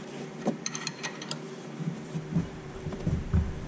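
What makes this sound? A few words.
wrench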